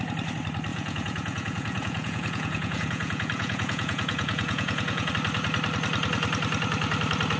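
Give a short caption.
Kubota diesel engine of a two-wheel hand tractor running steadily with rapid, even firing pulses while it pulls a plough through a flooded rice paddy.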